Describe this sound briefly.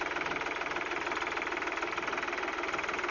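Powertrac Euro 42 Plus tractor's three-cylinder diesel engine running at low revs under load in first low gear, pulling a potato planter.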